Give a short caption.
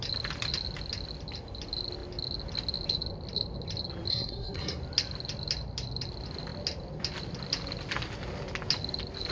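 Crickets trilling steadily at night in one high thin tone.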